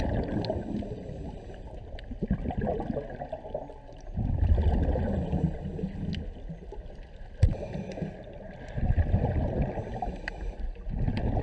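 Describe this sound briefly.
Scuba regulator exhaust bubbles heard underwater.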